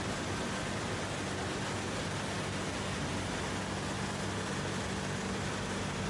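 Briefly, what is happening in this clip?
Steady background hum with an even hiss, a low drone holding one pitch throughout, typical of ventilation or refrigeration machinery running.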